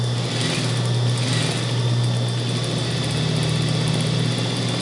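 Industrial straight-stitch sewing machine running, stitching a topstitch in a fast, steady run of stitches over the constant hum of its motor. The stitching stops near the end while the motor hum goes on.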